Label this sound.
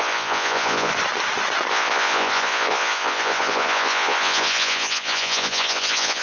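rain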